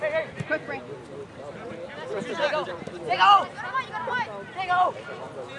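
Shouts and calls of several voices carrying across a soccer field during play, with no clear words, loudest about halfway through.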